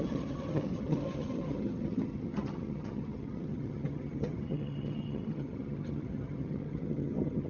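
Indian Railways passenger train running along the track, heard from an open door or window: a steady rumble with scattered sharp clicks from the wheels. A brief high whine comes about four and a half seconds in, and the running sound slowly fades.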